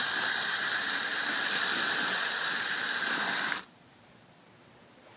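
Garden hose spraying a steady hissing jet of water onto freshly pulled carrots and turnips on the soil, washing the dirt off; the spray cuts off suddenly nearly four seconds in.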